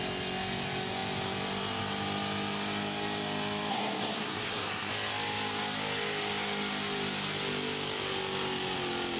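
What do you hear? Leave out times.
Chevrolet pulling pickup's 454 big-block V8 running at high revs under full load as it drags a weight-transfer sled.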